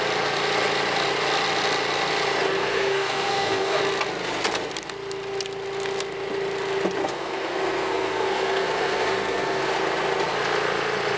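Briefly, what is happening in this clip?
Engine-driven homemade log splitter running steadily while a birch round is forced onto its wedge, the wood cracking and splintering as it splits.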